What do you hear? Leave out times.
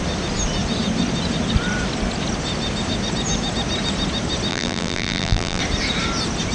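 Open-field ambience: scattered bird chirps over a steady high-pitched trill, with a low rumble underneath.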